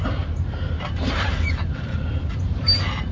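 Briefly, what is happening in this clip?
A man breathing hard in repeated puffs during squat exercises.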